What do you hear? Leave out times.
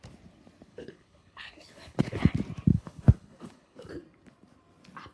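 Loud, open-mouthed chewing of crunchy lettuce close to the phone's microphone: irregular wet crunches and lip smacks.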